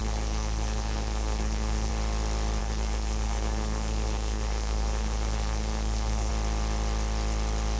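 Steady electrical mains hum and buzz on the audio line, unchanging throughout, with no other sound.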